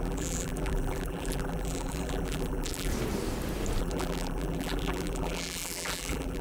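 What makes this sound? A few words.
hand mixing food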